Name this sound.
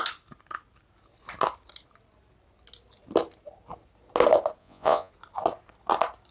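chewing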